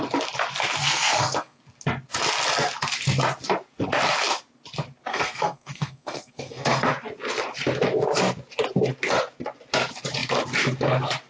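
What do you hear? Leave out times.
Hands opening a cardboard hockey-card box and handling its wrapped trading-card packs, with irregular rustling, crinkling and tearing of cardboard and pack wrappers as the packs are pulled out and stacked.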